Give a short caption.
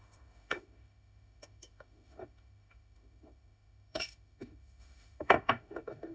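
Battery spot welder set to its highest output (level 5), firing a pulse through a nickel strip onto an 18650 cell: a sharp snap amid small clicks and taps of the welding pens and strip.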